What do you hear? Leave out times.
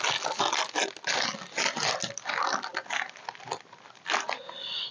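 Plastic snack wrapper being crinkled and torn open by hand.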